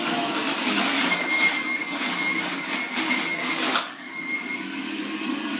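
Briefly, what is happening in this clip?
Breville centrifugal juicer motor running steadily on high.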